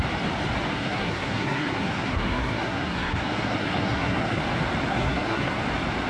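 Small Baltic Sea waves washing onto a sandy beach: a steady rush of surf, with wind buffeting the microphone in a few brief low thumps.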